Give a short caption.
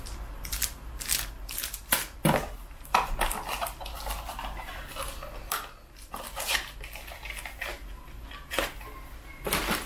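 Small cardboard parts boxes and packaging being handled and opened: a scatter of short, irregular clicks, scrapes and rustles.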